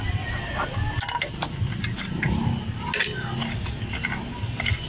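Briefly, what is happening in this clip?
Light metallic clicks and clinks from drum-brake parts being handled.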